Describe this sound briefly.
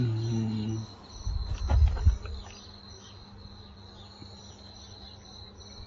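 Outdoor background.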